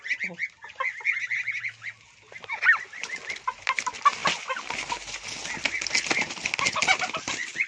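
Domestic turkey hen calling in runs of rapid, repeated short notes while being held and handled, with scuffling and handling noise in the middle.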